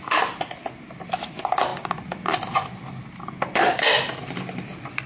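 Plastic cover of a Rugged Ridge dash-mount inclinometer being handled and snapped back onto its housing: a series of small plastic clicks and knocks, the loudest and longest about three and a half seconds in.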